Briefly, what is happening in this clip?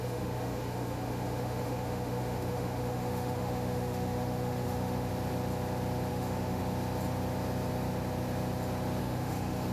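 Motorboat engine running steadily at planing speed, with the rush of the churning wake.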